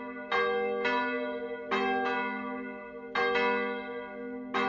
Rixensart, Belgique - Genval bells
Manual ringing of the two bells of the Genval church. These bells are poor quality and one is cracked.
Rixensart, Belgium, 14 August 2010